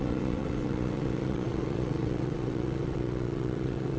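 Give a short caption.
Steady, loud drone of a passenger ferry's engine-room machinery, several hum tones layered together.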